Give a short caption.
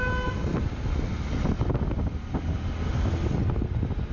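Motorcycle engine running with wind buffeting the microphone while riding through traffic.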